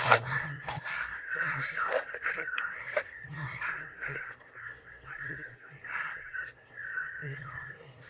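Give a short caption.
A crowd of birds calling continuously in a dense chatter, over a thin steady high whine.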